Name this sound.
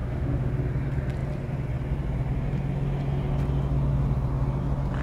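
motorhome engine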